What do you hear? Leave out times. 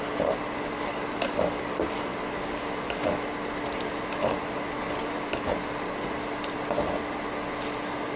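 A spatula scraping and knocking in a nonstick frying pan while chopped garlic is stirred.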